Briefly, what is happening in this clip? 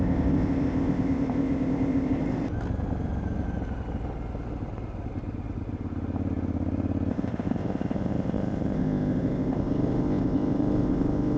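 KTM 950 Adventure's V-twin engine running under way, its pitch climbing as the throttle is held open.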